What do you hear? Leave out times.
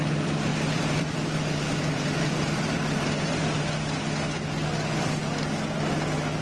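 Vintage combine harvester running steadily in the field, a constant engine drone holding one low pitch.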